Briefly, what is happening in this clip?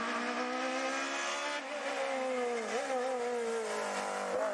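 Rally cars at full throttle on a special stage.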